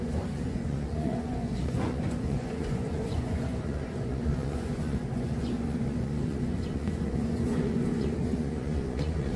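Steady low mechanical rumble with a constant hum, with a few faint short high sounds scattered through it.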